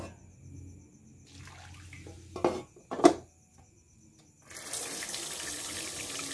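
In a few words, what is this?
pouring water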